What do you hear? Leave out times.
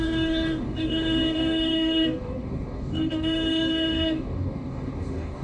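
Onboard bus engine and drivetrain with a steady low rumble.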